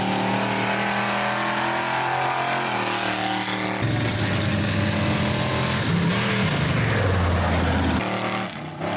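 Lifted Ford F-150 mud truck's V8 engine revving hard at full throttle down a dirt drag strip, its pitch changing several times. The engine drops away about seven and a half seconds in.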